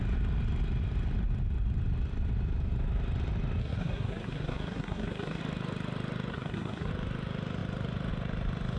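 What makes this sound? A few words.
lawn mower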